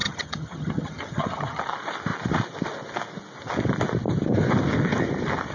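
Clydesdale horse walking over on dry dirt, his hooves falling unevenly, with a few heavier steps about four seconds in.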